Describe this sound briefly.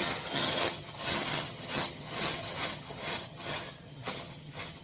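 Moon spinner ground firework burning with a steady fizzing hiss of sparks.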